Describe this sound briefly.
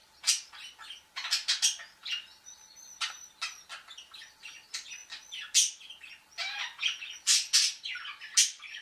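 Budgerigars and a canary calling in a cage: a busy stream of short, rapid calls in bursts.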